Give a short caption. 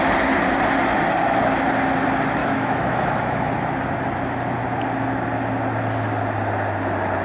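Diesel train passing close by: engine note over the noise of the wheels on the rails.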